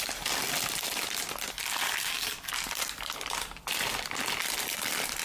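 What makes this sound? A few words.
plastic packaging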